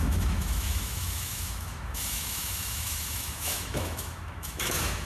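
BMX bike riding on a gritty concrete floor: tyres rolling with a low rumble, then a few sharp knocks between about four and five seconds in as the wheels come down on the floor.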